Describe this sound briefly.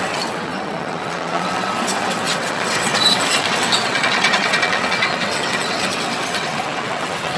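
Heavy machinery running with a steady rumble.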